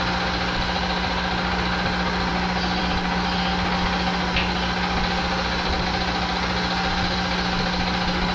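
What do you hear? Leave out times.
Super 8 film projector running: a steady motor hum with even, unchanging tones and a hiss, level throughout.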